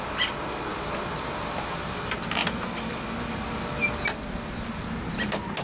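A handful of short, sharp clicks and taps, some in close pairs, over a steady background hiss.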